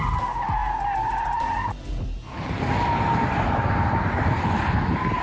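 Car tyres screeching in two long squeals. The first falls slightly in pitch and breaks off about one and a half seconds in; the second starts about half a second later and holds steady.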